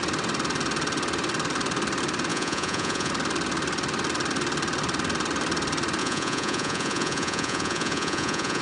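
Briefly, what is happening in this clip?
Home-movie film projector running steadily, an even mechanical whir with a few steady tones in it.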